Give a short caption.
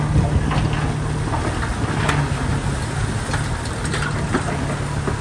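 Mitsubishi BD2G bulldozer's diesel engine running steadily while at work, with scattered clanks and knocks.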